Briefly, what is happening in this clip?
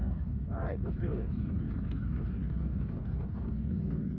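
Can-Am Renegade XMR ATV V-twin engines idling steadily.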